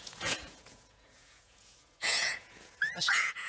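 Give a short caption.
A few short breathy vocal sounds and a brief rising vocal note.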